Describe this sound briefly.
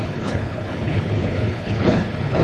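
Vintage electric street trams on street track: steel wheels rumble and clack over the rail joints.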